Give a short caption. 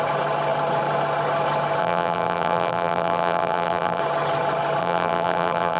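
A yacht's inboard diesel engine idling steadily, run so the crew can check the exhaust system for drips; the muffler turns out to be holed.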